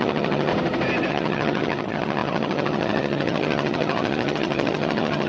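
Helicopter running steadily: a fast, even rotor beat over a constant engine drone.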